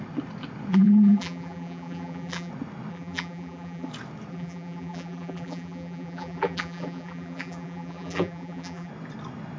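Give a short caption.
Close mouth sounds of a person eating soft chocolate cream cake: quiet chewing with scattered small clicks and lip smacks.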